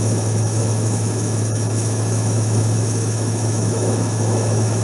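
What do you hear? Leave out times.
Steady low electrical hum, like mains hum, with faint background hiss.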